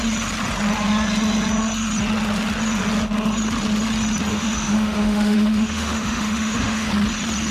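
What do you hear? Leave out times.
Concrete pump running as wet concrete is pushed out of its boom hose onto a rebar-reinforced slab, with a concrete poker vibrator in use. A steady hum runs throughout.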